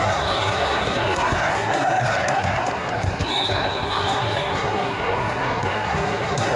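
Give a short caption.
Volleyball play in a large gym: balls being struck and bouncing on the hardwood floor in scattered sharp knocks, with players' and spectators' voices throughout.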